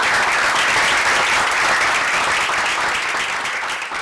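Audience applauding: steady, dense clapping that begins to thin out near the end.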